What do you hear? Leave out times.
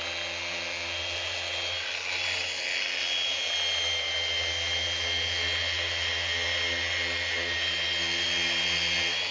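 Flex PXE 80 cordless mini sander running, dry-sanding a soft Plexiglas rear window with a 1500-grit disc.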